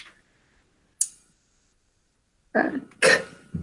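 A woman's voice making a few short, clipped sounds, beginning about three seconds in: a teacher sounding out a single phonogram for dictation.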